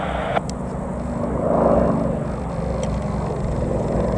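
Distant light propeller aircraft's piston engine droning, swelling about one and a half seconds in and then easing, with a short burst of radio hiss right at the start.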